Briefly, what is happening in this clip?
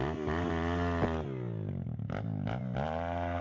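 MRF 140 pit bike's single-cylinder four-stroke engine being revved hard and let off again and again while ridden through wheelies.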